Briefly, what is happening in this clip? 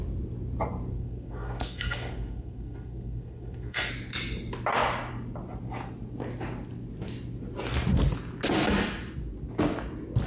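Irregular knocks, clicks and clunks of hand tools and a compression-tester hose being handled in a car engine bay, over a steady low hum.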